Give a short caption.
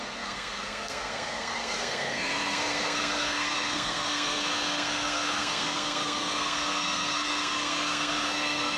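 Handheld hair dryer blowing on hair being styled with a round brush.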